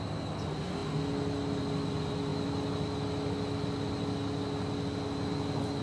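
Liebherr mobile crane's engine and hydraulics running as a steady mechanical noise, with two constant low tones setting in about a second in over a thin high whine.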